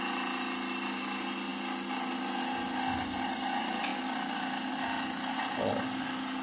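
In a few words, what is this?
table fan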